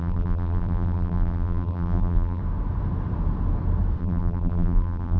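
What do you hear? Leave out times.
Cabin noise of a Nissan X-Trail e-Power at highway speed, a steady low road and tyre rumble.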